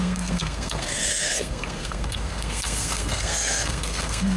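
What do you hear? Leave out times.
Small wood fire crackling with sharp irregular clicks while dry sticks are laid over it and dry leaves rustle in short hissing bursts. A few short low calls sound in between.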